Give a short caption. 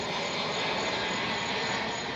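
Aircraft engine noise, steady.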